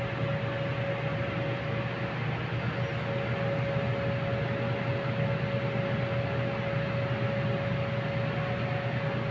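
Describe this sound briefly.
Steady hum and hiss of aquarium equipment running, with a constant mid-pitched tone over a low drone and no change throughout.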